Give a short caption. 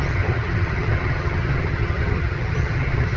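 Honda Civic's engine idling steadily, heard from inside the cabin.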